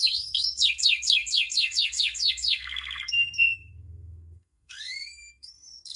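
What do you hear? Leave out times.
Male domestic canary in breeding condition singing: long, rapid, loud trilled phrases and rolls.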